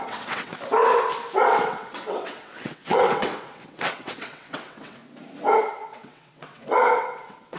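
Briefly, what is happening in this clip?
A Vizsla barking.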